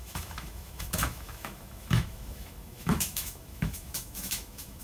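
Footsteps on a floor covered in dried mud and debris: a string of separate thuds and scuffs roughly a second apart, the loudest about two seconds in.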